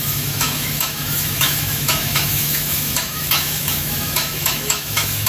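Yakisoba noodles frying and sizzling on a steel flat-top hibachi griddle while a metal spatula scrapes and taps the plate in quick, irregular strokes. A steady low hum runs underneath.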